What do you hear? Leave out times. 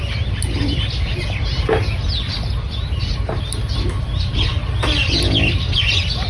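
Birds chirping in quick runs of short, high repeated notes.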